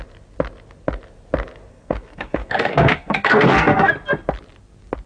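A run of short, dull thuds, about two a second, with a louder noisy burst lasting a second or so just past the middle.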